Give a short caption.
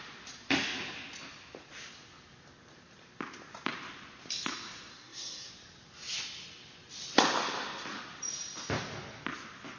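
Tennis serves.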